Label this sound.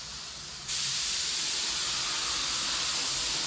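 spray gun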